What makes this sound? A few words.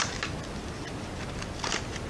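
plastic bag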